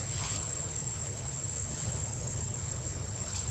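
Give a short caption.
Steady high-pitched insect drone over a low, even background rumble, with a few faint clicks.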